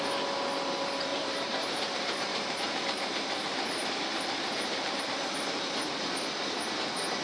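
One-colour rotogravure printing machine for plastic-bag film running: a steady mechanical noise from its drive and rollers.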